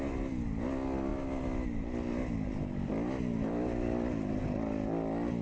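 Yamaha YZ250FX four-stroke single-cylinder dirt bike engine running while being ridden, its pitch repeatedly dipping and rising with the throttle.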